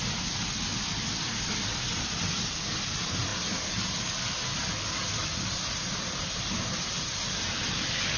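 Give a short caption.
A waterfall's steady rush of falling water, heard close beside the fall.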